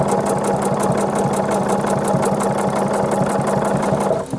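Sewing machine running at speed, stitching through a quilt under a leather roller foot with a fast, even needle rhythm. It stops with a short click a little over four seconds in.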